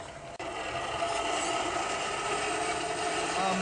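A hand-cranked centrifugal forge blower whirring steadily as its gearbox and fan are turned, forcing air through the coke fire to make it burn hotter. It starts about half a second in, just after a single click.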